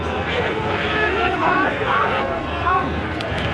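Stadium crowd noise: many voices shouting and cheering at once over a steady roar.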